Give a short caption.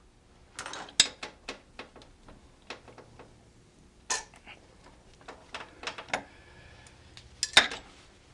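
Metal hand tools clinking and knocking as an armorer's barrel nut wrench and a torque wrench are handled and fitted onto an AR-15 barrel nut, in scattered sharp knocks.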